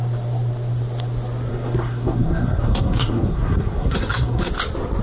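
Ceiling fan motor running with a steady low hum, which gives way a little before halfway to a noisier whir with a string of sharp clicks, mostly in pairs.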